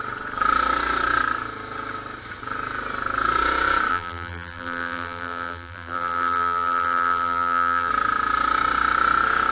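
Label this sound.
ATV engine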